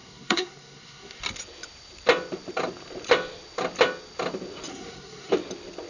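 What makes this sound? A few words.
tractor ignition key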